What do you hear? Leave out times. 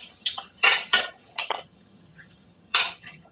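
Metal fork and spoon clinking against a glass bowl as a chopped fruit and vegetable salad is tossed: about half a dozen sharp, irregular clinks.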